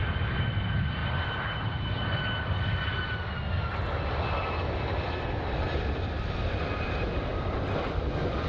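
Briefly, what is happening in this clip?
Twin turbofan jet engines of a Boeing 757 on landing approach.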